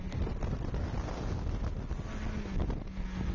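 Heavy wind buffeting on the microphone in an open-top 2000 Toyota MR2 Spyder, with the car's mid-mounted 1.8-litre four-cylinder engine running under load on an autocross course. A steady engine note comes through more clearly about two seconds in.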